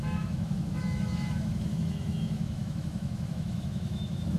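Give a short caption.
Several Harley-Davidson V-twin cruiser motorcycles idling together with a steady deep rumble.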